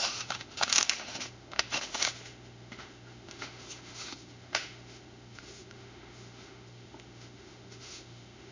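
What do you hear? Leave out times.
A 1990 Donruss wax-paper baseball card pack being torn open by hand.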